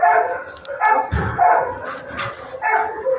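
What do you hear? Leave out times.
Shelter dogs barking repeatedly in clusters of short barks.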